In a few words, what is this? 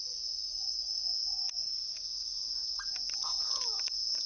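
insect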